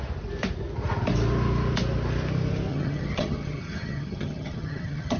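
Five sharp chops of a knife striking a chopping block while cutting up a mahi-mahi, spaced irregularly, over a steady low background rumble.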